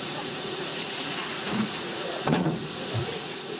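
A steam pannier tank locomotive hissing steadily as steam escapes from it, with a few short metallic knocks about one and a half to three seconds in.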